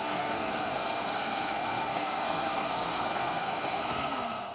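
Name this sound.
heat gun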